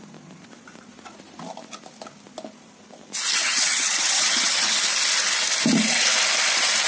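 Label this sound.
cooking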